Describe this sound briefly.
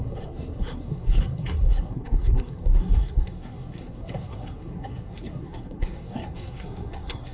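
Car driving slowly on a city street, heard from the dash camera.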